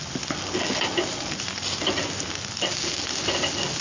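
Shrimp sizzling on a hot charcoal grill grate, a steady hiss, with sharp metallic clicks of tongs against the grate as the shrimp are flipped; the loudest click comes about a second in.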